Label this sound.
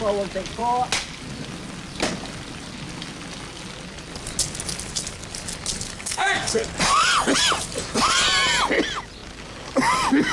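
voices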